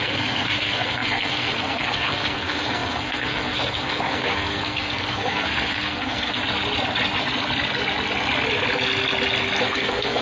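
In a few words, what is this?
koi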